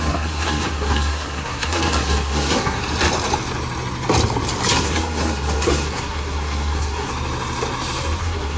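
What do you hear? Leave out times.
Automated side-loader garbage truck (Autocar ACX with a Heil Rapid Rail arm) running.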